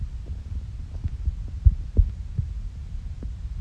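Low, irregular thumps over a steady low rumble, with a few faint clicks: handling noise close to a phone microphone.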